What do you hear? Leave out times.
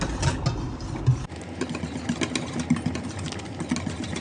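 Wire balloon whisk beating a thin egg-and-flour batter in a stainless steel bowl: a rapid, steady clatter of the wires against the metal sides.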